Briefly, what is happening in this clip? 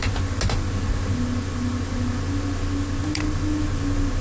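Scattered single clicks of a computer mouse and keyboard, about a dozen at irregular intervals, over a steady low hum.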